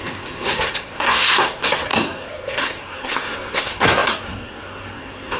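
Handling noise: a run of light clicks, knocks and rubbing scrapes, with a longer scrape about a second in and sharper knocks at about two and four seconds, over a faint steady mains hum.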